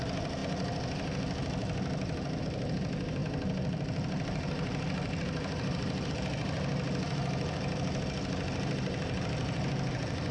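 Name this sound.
machine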